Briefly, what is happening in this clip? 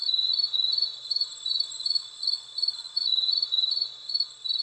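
Forest field recording of the last Kauaʻi ʻōʻō.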